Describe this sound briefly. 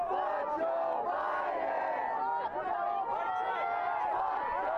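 Large crowd of protesters shouting, many voices overlapping loudly and without a break.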